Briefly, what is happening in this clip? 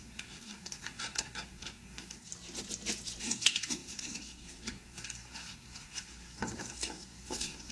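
Irregular clicks, knocks and rustling as gloved hands refit the air intake tube onto the throttle body and seat the intake parts during reassembly.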